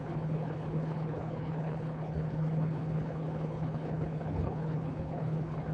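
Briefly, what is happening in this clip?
Steady hum of a small electric motor with a soft rush of air, with no change in speed.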